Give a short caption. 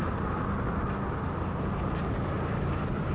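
Motor scooter cruising at steady speed in heavy rain: a constant engine drone under an even rush of wind and the hiss of tyres on the wet road.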